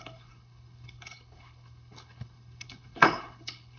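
Crab legs and shells being picked through in a metal sheet tray: scattered light clicks and clinks, with one louder knock about three seconds in.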